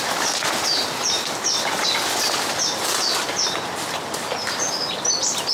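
A small songbird singing a run of short, high chirps, about three a second for the first few seconds, then a few more chirps near the end, over outdoor ambience with scattered light clicks.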